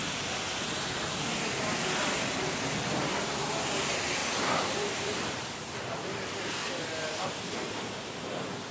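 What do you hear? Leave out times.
Self-serve car wash high-pressure wand spraying water onto a pickup truck's body panels.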